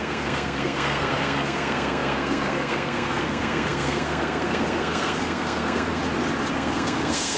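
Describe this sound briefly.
Steady motor-vehicle engine noise with a hum that drifts slowly in pitch.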